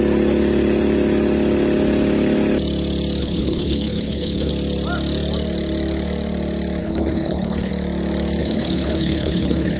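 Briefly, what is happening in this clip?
Small petrol engine of a portable water pump running steadily while pumping out floodwater.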